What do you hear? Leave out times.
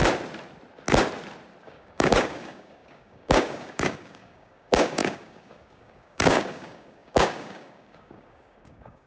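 Pangu 'Twister' 128-gram, 16-shot firework cake firing: a rapid, irregular string of about thirty sharp bangs, each with a short echoing tail, made up of the tubes launching and the shells bursting overhead.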